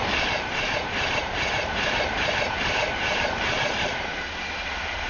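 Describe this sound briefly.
InterCity 225 trains hauled by Class 91 electric locomotives going by.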